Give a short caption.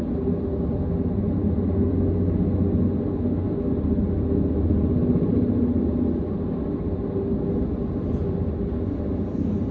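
Sikorsky S-58 helicopter hovering overhead with a slung load, its rotor and engine running in a steady, deep rumble.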